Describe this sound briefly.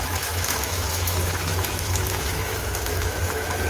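Kurdai (rice fryums) sizzling in hot oil in an iron kadhai as they puff up: a steady hiss with scattered sharp crackles. Now and then the wire skimmer stirring them clicks against the pan.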